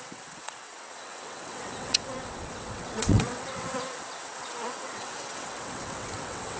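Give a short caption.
Honeybees buzzing over an opened hive during inspection: a steady hum with single bees droning past in wavering tones.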